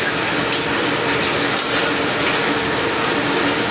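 Metal tongs and a slotted spatula clinking and scraping in the wire basket of a commercial deep fryer, over a steady hiss and hum.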